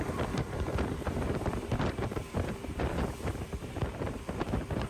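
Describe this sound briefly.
Outboard motorboat running fast across open water: heavy wind buffeting on the microphone over the rush of spray and wake.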